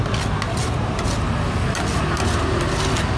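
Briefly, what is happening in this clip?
Metal spatulas tapping and scraping on the frozen metal pan of a Thai rolled-ice-cream stall as the cookies-and-cream base is chopped and spread thin: irregular sharp clicks.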